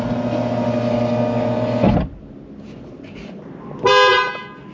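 A power window motor runs for about two seconds as the glass lowers, stopping with a clunk. About four seconds in, the aftermarket Hella horn fitted to a Toyota RAV4 Prime sounds one short, loud blast, heard from inside the cabin with the windows down.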